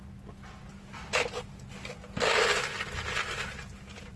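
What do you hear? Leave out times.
A gloved hand scooping organic fertilizer pellets: a short click.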